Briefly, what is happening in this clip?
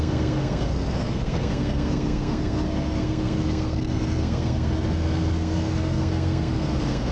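Volvo B7TL double-decker bus on the move, heard from the upper deck: its six-cylinder diesel running under a loud, steady whine from the engine cooling fan, the sound known as the 'hoover'. The whine holds one pitch, shifting slightly up or down a few times as the bus changes speed.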